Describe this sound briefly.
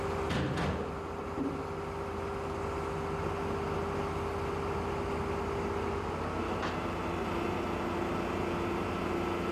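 Heavy diesel engine of a mobile crane running steadily, with a held whine over it, as during a lift.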